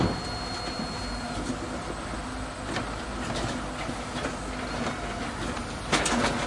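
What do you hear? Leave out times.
Radio-controlled construction machinery working: a steady whine of small motors and pumps.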